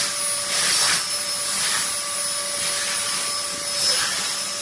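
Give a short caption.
Vacuum cleaners running steadily, a rush of air with a constant motor whine, with the nozzles held to cats' fur.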